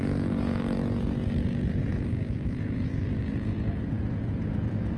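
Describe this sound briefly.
Dirt-track racing kart engine running hard at speed, its note rising and falling as it laps. Several times the engine passes close by, swelling in loudness with the pitch sweeping down as it goes past.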